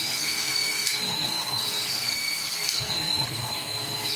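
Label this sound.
PEX expander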